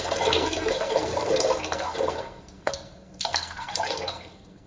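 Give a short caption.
A stream of water running and splashing in a small room.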